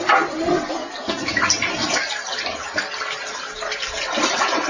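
Water in a toilet bowl being stirred by an inspection camera's cable as it is fed in, with light trickling and scattered small clicks from handling.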